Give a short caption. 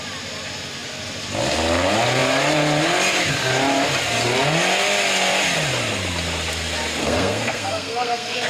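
Engine of a tube-frame 4x4 trial buggy revving hard in repeated bursts, each rising and falling in pitch, as it works over rock and log obstacles. There are three loud spells of revving.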